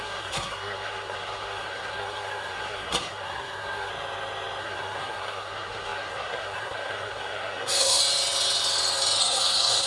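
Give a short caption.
Bandsaw running steadily with a motor hum.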